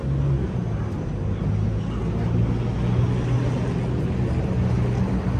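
A motor vehicle's engine running with a steady low hum, over a wash of city street noise.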